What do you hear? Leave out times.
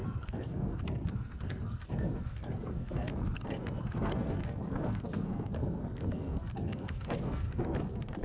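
Hoofbeats of a ridden horse moving over wet grass, a dense run of soft knocks with tack jingling, over a heavy low rumble of movement on the horse-mounted camera.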